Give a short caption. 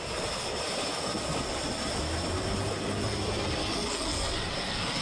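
Boat motoring through the sea: engine drone under a steady rush of water along the hull and wind.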